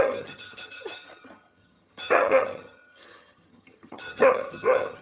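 Husky barking and yowling in three short bouts at a cowbell sound played from a phone app. The bell's steady ringing tones can be heard under the first and last bouts.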